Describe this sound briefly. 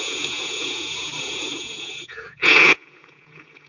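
A man's voice imitating radio static: a long, steady hiss through the mouth.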